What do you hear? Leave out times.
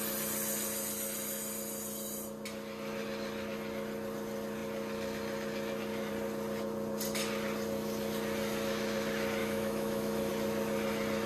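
Kitchen knife blade being ground on a motor-driven wheel whetstone: a steady motor hum under the hiss of steel rubbing on stone. The grinding hiss breaks off briefly several times as the blade is lifted and set back on the wheel.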